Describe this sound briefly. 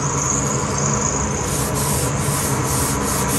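Damp sponge being wiped back and forth over a sheet of leather to wet it.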